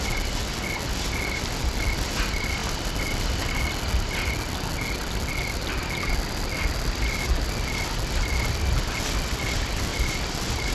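An insect chirping in an even rhythm, about two to three short chirps a second, over a faint low rumble.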